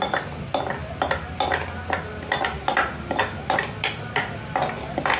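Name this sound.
spatula and bowl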